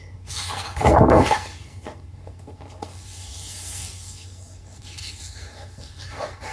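Pages of a thick paper coloring book being turned by hand: a paper swish with a soft thump about half a second in, then a hand sliding over the paper to flatten the new spread, with softer rustles near the end.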